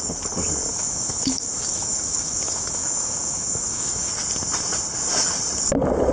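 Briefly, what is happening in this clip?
Steady high-pitched insect chorus of the rainforest, with a few faint knocks and rustles.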